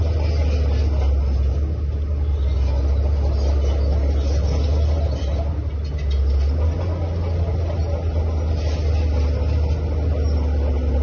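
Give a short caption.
Komatsu D41P crawler bulldozer's diesel engine running steadily with a heavy low rumble, and a few faint clicks now and then.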